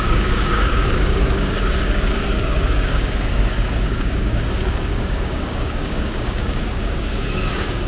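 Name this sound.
car horn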